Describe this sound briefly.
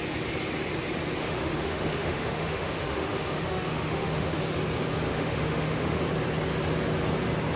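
Standard combine harvester's engine running steadily with a low drone.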